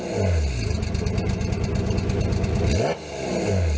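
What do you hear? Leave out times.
A first-generation Ford GT pulls away and accelerates, its engine note rising.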